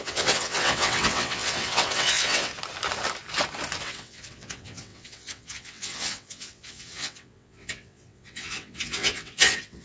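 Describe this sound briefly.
Clear plastic bag crinkling and rustling as it is pulled open and the kit's plastic parts sprues are slid out.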